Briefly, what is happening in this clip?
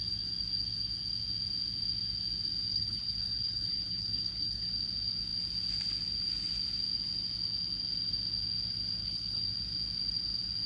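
A steady, high-pitched insect drone, such as cicadas or crickets, over a low rumble of wind on the microphone.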